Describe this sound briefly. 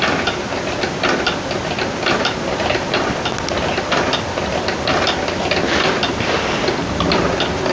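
Model stationary engines built from K'nex, Lego and Duplo running: a steady clatter of light plastic clicks and ticks from the moving parts.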